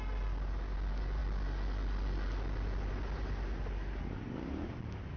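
Wind rumbling on the microphone of a motorcycle riding through city traffic, loud and steady, with vehicle engines underneath.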